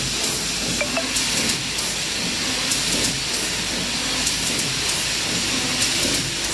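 GF 1600X corner-spout pouch sealing machine and its output conveyor running: a steady, fairly loud hissing machine noise with a few faint clicks.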